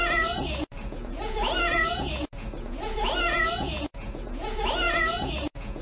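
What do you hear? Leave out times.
A young boy saying "meow" in imitation of a cat.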